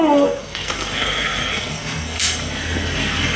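A person's short voiced sound with a gliding pitch, lasting under a second, then a quiet room with a low steady hum and two brief clicks, the sharper one near the middle.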